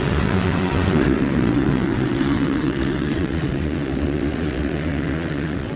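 A full field of motocross bikes launching off the start gate together, many engines at full throttle blending into one loud, dense roar. It peaks early, then slowly eases as the pack pulls away.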